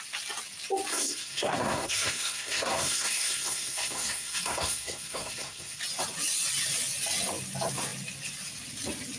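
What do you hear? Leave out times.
Spatula stirring and scraping rice in a hot wok, with irregular short scrapes and taps against the pan and a faint sizzle.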